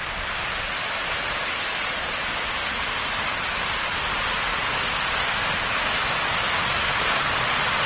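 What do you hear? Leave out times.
Many vertical water jets of a large park fountain splashing down into a shallow basin: a steady rushing hiss that grows gradually louder as the fountain gets closer.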